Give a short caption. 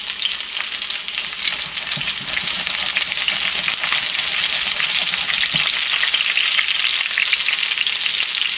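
Chicken breast frying in hot oil in a cast-iron skillet.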